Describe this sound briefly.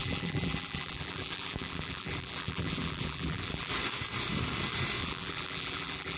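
Stick-welding arc crackling and hissing steadily as an electrode burns against the steel.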